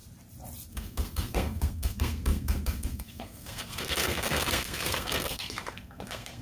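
Spice rub shaken from a shaker jar onto raw steaks in a run of quick ticks, then a plastic zip-top bag crinkling as the steaks are handled into it.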